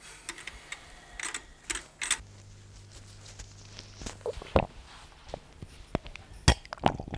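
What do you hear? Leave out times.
A scattered string of knocks, clicks and rustles from handling a corded microphone and setting it into its stand, with footsteps on a wooden stage floor and a drinking glass being picked up.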